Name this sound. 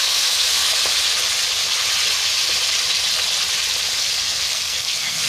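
frying fish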